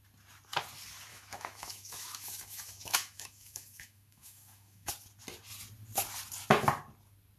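Paper handling: a large fold-out paper poster rustling as it is folded, with scattered light taps and clicks. One louder knock about six and a half seconds in, as an item is set down on a wooden table.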